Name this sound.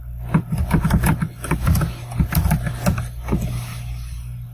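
computer keyboard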